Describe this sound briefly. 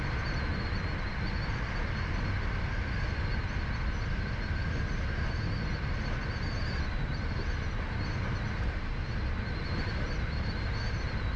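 Hankyu 7000 series electric train running steadily between stations, heard from behind the driver's cab: a constant rumble of wheels on rail, with a faint steady high whine over it.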